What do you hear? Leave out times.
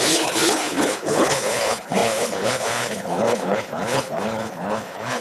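A small engine revving up and down over and over.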